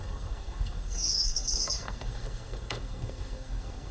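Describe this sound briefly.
Garden birds chirping in short bursts, with a few light clicks and taps from hands working on a lawnmower's engine.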